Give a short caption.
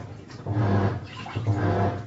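Toshiba Star Crystal Drum washing machine in its wash stage.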